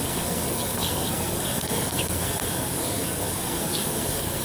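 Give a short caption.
Black Swedish ducklings peeping.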